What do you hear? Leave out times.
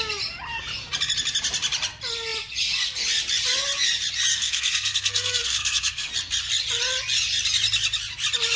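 Baby parrots making food-begging calls during hand-feeding: a continuous, rapid, raspy squawking with short gliding chirps mixed in. It drops out briefly a few times.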